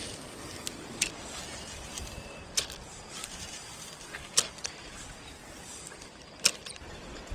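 Steady rush of a flowing stream with wind noise, broken by about half a dozen sharp clicks and knocks as a spinning reel and lure are handled.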